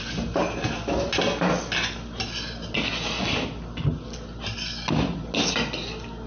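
Forks and spoons clinking and scraping on plates of noodles while people eat, in scattered irregular clicks. Near the end comes a brief, loud, high-pitched squeal.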